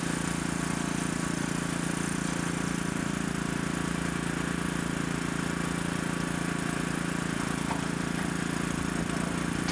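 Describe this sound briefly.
Excavator's diesel engine running steadily at a constant pitch while it scoops demolition debris, with a few sharp knocks and clatters of wood and rubble now and then.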